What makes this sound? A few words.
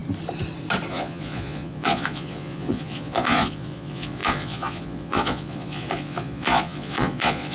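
potato masher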